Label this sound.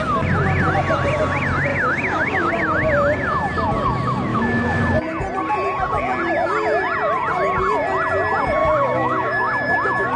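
siren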